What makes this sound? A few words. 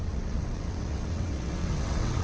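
lorry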